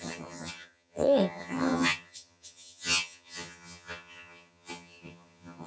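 Pomeranian growling while playing with a toy, with one short bark about half a second in. Scattered knocks and scuffles of its paws and the toy on the floor.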